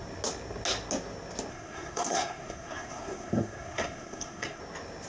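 Plastic-capped magnets being moved and set down on a magnetic whiteboard: a faint, irregular scatter of light clicks and taps, with a slightly longer scuff about two seconds in.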